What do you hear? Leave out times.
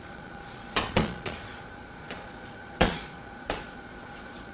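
Boxing gloves punching a hanging heavy bag.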